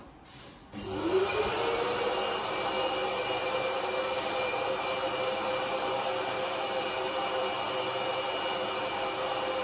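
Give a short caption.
A few knocks.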